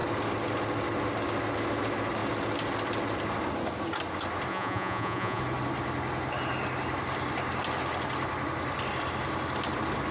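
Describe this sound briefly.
Truck engine running steadily under load, heard from inside the cab as a low droning hum.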